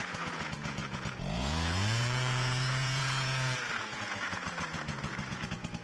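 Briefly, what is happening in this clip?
Peugeot Fox moped's 50 cc two-stroke engine being revved while the moped stands still.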